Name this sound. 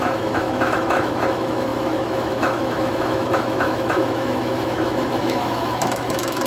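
drill press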